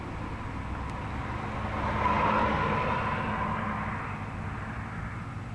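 A vehicle passing by: a rushing noise that swells to its loudest about two seconds in and then fades, over a steady low background hum.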